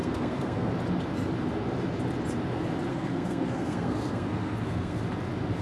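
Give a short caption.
Steady low rumble of outdoor city background noise, with no distinct events.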